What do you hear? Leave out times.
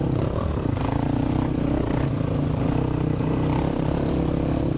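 Dirt bike engine running steadily under load while riding an off-road trail.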